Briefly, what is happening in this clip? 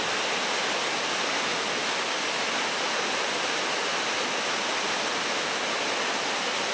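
Tvinde waterfall's water crashing down a tall stepped rock face, a loud, steady rush of falling water with no let-up.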